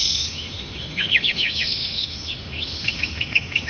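Small birds chirping: a fast, high trill at the start, then strings of short, quick chirps through the rest.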